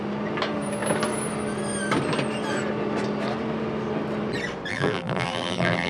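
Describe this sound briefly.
Caterpillar 420F backhoe loader's diesel engine running under load while it scoops rocks and dirt, with knocks of rock throughout.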